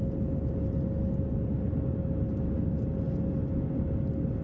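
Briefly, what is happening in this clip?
Steady jet cabin noise of an Airbus A319 in flight, heard from a seat over the wing: a deep, even rumble of engines and airflow with a steady mid-pitched hum running through it.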